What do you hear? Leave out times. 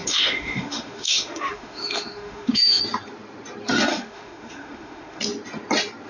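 Close-up eating sounds of a meal of rice and chicken curry.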